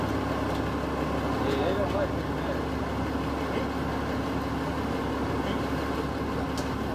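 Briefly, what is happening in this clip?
City bus idling at the curb: a steady engine hum with street noise, and faint voices in the background.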